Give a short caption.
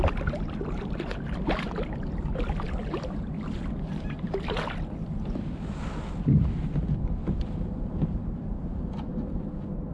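Hooked carp splashing and thrashing at the surface beside a kayak, with irregular clicks and knocks from the rod and gear as it is brought aboard.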